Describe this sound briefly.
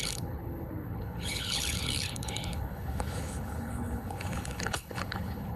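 Spinning reel cranked in short spells with pauses between, its gears rasping as line is wound in: a stop-and-go lure retrieve.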